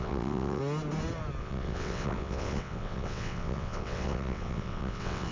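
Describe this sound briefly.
Motorcycle engine revving up and down under riding, with wind noise.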